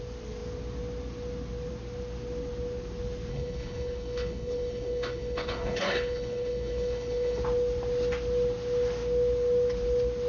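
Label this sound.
looped tone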